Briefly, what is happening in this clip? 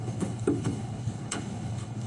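Hand ratchet clicking in quick runs as the fuel pump assembly's retaining-plate bolts are run down one after another, with short pauses between bolts.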